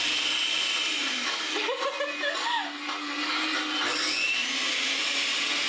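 Electric hand mixer running steadily, its beaters whirring in a metal bowl as butter is beaten for cake batter. A brief voice cuts in about two seconds in.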